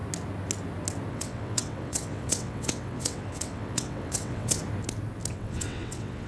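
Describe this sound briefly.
Newton's cradle in motion.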